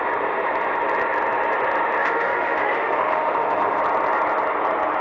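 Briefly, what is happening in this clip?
MTH O gauge model diesel locomotives, a Conrail RS-11 and a Chessie Trainmaster, running on three-rail track: a steady mechanical rumble with a constant whine.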